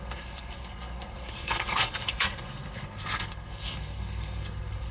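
Small earbud box and plastic charging case being handled and unpacked: light rustling with two sharp clicks about two seconds in, half a second apart, over a low steady hum.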